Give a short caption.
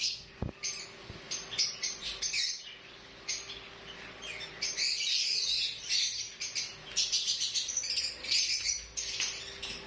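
A room of caged lovebirds chirping and calling all at once, a dense high chatter that never stops. A few sharp clicks cut through it, and a faint steady hum runs underneath.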